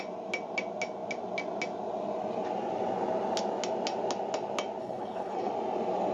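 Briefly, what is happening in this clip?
Hand hammer forging red-hot wrought-iron tong stock on the anvil.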